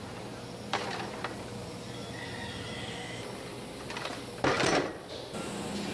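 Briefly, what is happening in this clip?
Full glass bottles clinking and knocking in a plastic crate as it is handled.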